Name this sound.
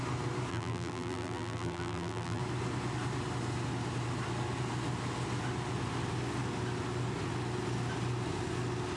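forage harvester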